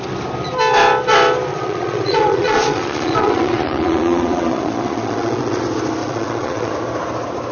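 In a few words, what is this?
train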